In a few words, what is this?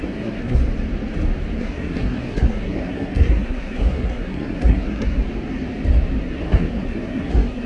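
camera handling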